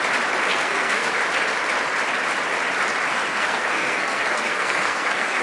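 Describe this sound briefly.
Large audience applauding steadily.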